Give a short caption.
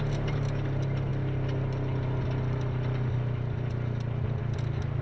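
Polaris RZR side-by-side's engine running as it drives over a rocky dirt trail, with scattered knocks and crunches from the tyres on gravel.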